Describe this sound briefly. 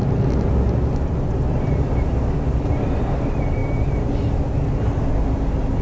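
Steady drone of a Mercedes-Benz Actros SLT heavy-haul truck cruising under load, heard from inside the cab: diesel engine and road noise.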